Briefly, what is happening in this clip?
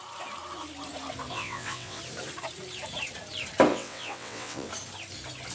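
A rooster crowing.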